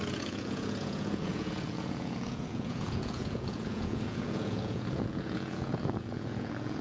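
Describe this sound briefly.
A steady, loud low mechanical drone, like a motor running, with a few pitch lines that drift slightly up and down.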